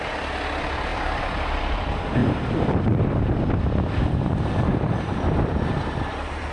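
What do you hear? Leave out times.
Heavy diesel truck engine running steadily.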